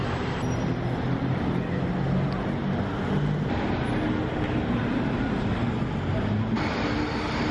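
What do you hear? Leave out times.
Steady city road traffic.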